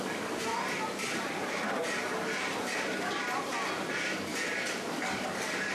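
Background chatter of several voices talking over one another, with frequent short clinks and clatter of ladles and bowls.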